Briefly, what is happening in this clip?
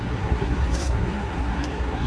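Bamboo reed pen scratching on paper in short, separate strokes, about a dozen spread unevenly, over a steady low rumble.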